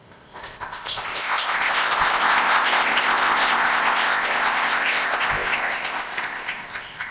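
Large audience applauding: the clapping starts about half a second in, swells to its fullest around the middle, then dies away near the end.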